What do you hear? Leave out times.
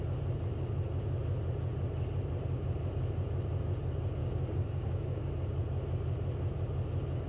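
Diesel locomotive idling with a steady low hum.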